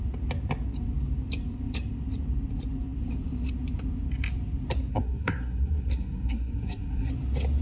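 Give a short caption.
Screwdriver backing the screws out of the cast aluminium cover of a Volvo I-Shift clutch valve unit: scattered small metallic clicks and clinks, with loosened screws set down on a wooden table. A steady low hum runs underneath.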